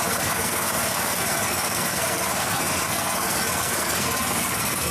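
A katinting boat's small single-cylinder petrol engine running steadily with a fast, even pulse.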